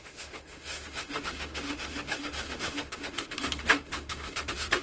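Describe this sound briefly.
Wire whisk scraping rapidly against a fine-mesh metal strainer, pressing batter and undissolved sugar through the mesh so it dissolves faster.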